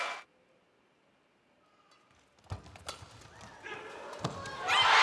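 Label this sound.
crowd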